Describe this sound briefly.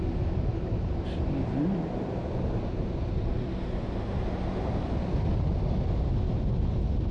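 Surf breaking on the shore, with wind rumbling on the microphone.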